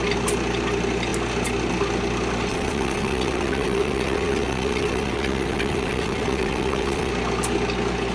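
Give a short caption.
Steady mechanical hum of running aquarium equipment, with a constant drone that never changes, and a few faint high ticks.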